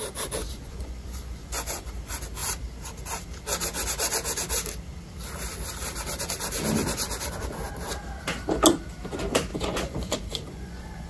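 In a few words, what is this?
crayon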